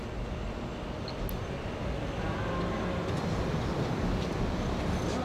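Steady outdoor street ambience: a low rumble of distant traffic, with a faint sharp click about a second in.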